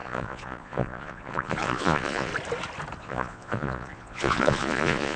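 Lake water lapping and splashing irregularly in short slaps, with a louder stretch near the end.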